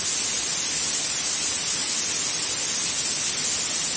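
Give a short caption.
Waterfall pouring down a rock face into a pool: a steady, unchanging rush of falling water.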